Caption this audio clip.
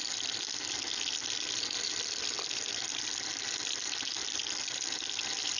Sound effects > Objects / House appliances
bacon cooking
cooking bacon on the skillet.
bacon, cook, food, skillet